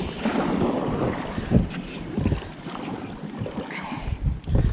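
A hooked muskie splashing and swirling at the surface beside an inflatable raft, with wind buffeting the microphone and a few low knocks.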